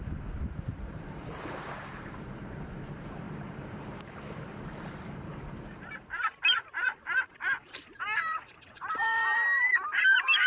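Wind buffeting the microphone over a low rumble, which stops about six seconds in and gives way to geese honking: first a run of short calls, then many overlapping calls from a flock.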